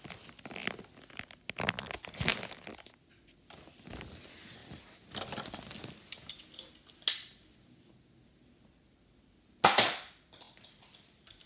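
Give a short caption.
Handling noise from a camera being moved about and rubbed against a leather couch and clothing: dense rustling, crinkling and scraping with many small knocks.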